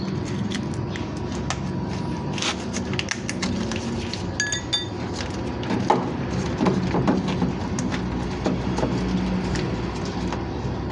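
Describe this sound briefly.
Hands working inside a washing machine's cabinet: scattered clicks, knocks and rustling of wires and plastic parts as the capacitor and its leads are handled.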